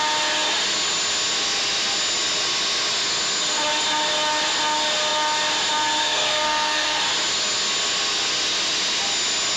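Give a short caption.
Router spindle of a homemade CNC machine running at speed and cutting into wood: a loud, steady noise with faint tones that come and go as the machine moves.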